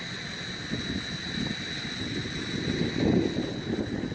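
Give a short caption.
Supercharged LSA V8 idling as a steady hum with a thin, even high whine, under irregular rustle and buffeting on the phone's microphone.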